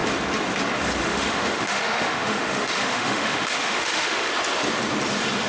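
Live ice hockey play in a rink: skate blades scraping the ice and sticks and puck clacking in scattered sharp clicks, over a steady noise of the arena.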